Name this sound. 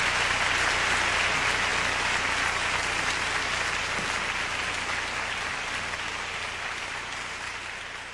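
audience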